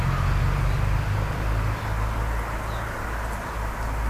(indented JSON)
{
  "title": "Innsbrucker Straße, Magdeburg - Cars, birds, leaves, background highway",
  "date": "2018-12-23",
  "description": "Dead end side street, Tascam-DR07. Normalization, very light compression, noise removal.",
  "latitude": "52.11",
  "longitude": "11.61",
  "altitude": "57",
  "timezone": "Europe/Berlin"
}